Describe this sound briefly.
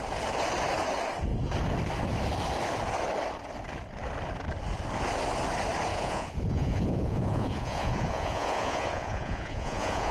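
Skis scraping and carving over granular snow through a run of turns.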